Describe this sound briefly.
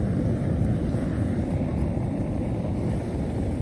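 SOTO single-burner gas stove on a cassette gas canister burning at a steady roar, just lit.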